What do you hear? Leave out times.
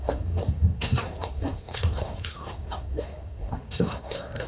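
Close-up chewing and biting of seafood-boil food: irregular short crunches and wet mouth clicks, with no steady rhythm.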